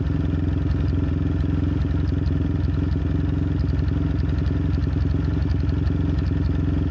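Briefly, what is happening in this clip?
Kramer 690 Supermono race motorcycle's single-cylinder engine running.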